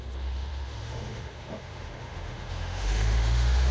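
A low, steady mechanical rumble like a running engine, getting louder about three seconds in.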